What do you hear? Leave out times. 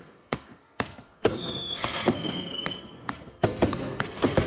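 A 0.8-inch, 399-shot fireworks cake firing: a steady string of sharp launch bangs and aerial bursts.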